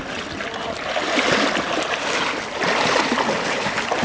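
Shallow river water running and splashing as someone wades through it in waders, with a few louder surges of splashing.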